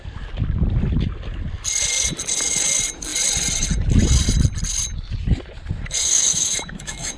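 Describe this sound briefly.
A spinning reel whirring in repeated short bursts as its handle is cranked to work a lure back in. Under it, wind buffets the microphone and water laps.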